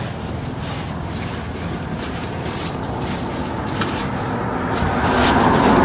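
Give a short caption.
Handling of a cardboard pizza box.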